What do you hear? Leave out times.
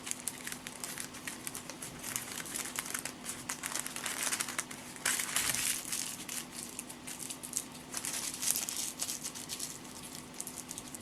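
Parchment paper crinkling and rustling as it is rolled around raw chicken breast and its ends twisted shut like a candy wrapper.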